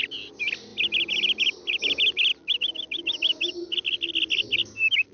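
Bottlenose dolphin chirping: runs of quick, high chirps, several short runs one after another, with a brief pause near the end.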